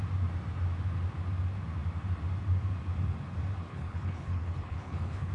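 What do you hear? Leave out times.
Steady low rumble of a car driving at an even pace, heard from inside the cabin.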